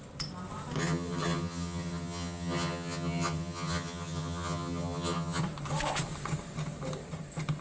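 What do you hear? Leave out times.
Scattered light clicks and taps.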